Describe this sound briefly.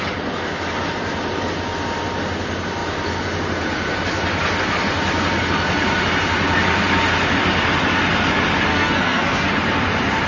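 An empty grain train's hopper wagons roll across a viaduct: steel wheels running on the rails in a steady rumble.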